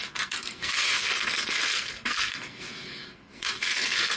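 Small plastic model kit parts clattering and rattling in a plastic tub as hands rummage through a box of spare bits. The rattling comes in bursts, with a brief lull about three seconds in and a couple of sharper clicks.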